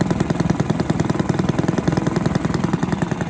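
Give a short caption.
Villiers 10 petrol engine on a Barford cement mixer running steadily at idle, a fast even beat of firing strokes. It keeps running with a cloth held over the carburettor intake.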